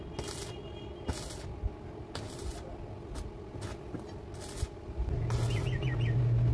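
Electric arc welding on steel square tubing: a row of short tack welds, each a brief burst of arc noise, about one a second. A bird chirps quickly a few times near the end.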